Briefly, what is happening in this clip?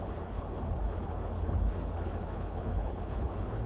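Steady road and engine noise of a car driving on a wet, snowy highway, heard from inside the car, dominated by a low rumble.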